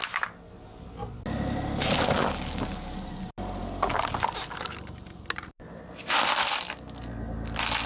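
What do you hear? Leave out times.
Car tyre rolling over and crushing plastic toys and other objects, heard as a string of short separate clips of cracking and crunching.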